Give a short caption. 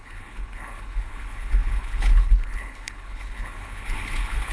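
Mountain bike descending a gravel and dirt downhill trail, heard from a helmet-mounted camera: wind buffets the microphone in gusting rumbles over a steady hiss of tyres on the loose surface.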